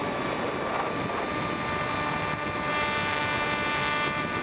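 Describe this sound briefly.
Onboard sound of a Skywalker 1900 electric FPV plane in flight: a steady rush of air over the camera mixed with the buzz of the electric motor and propeller.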